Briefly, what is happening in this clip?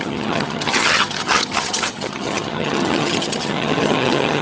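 Plastic packaging crinkling and crackling as a set of PVC table mats is unwrapped by hand.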